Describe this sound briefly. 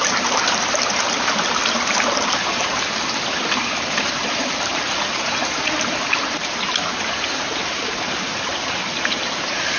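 Steady trickling rush of a small stream.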